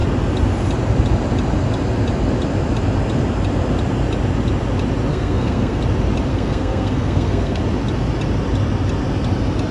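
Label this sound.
engine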